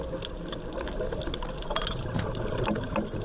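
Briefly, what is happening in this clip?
Scuba diver breathing through a regulator underwater.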